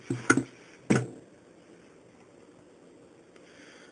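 Handling noise of an inspection mirror and flashlight being positioned at an acoustic guitar: a few short knocks and clicks in the first second or so, then quiet.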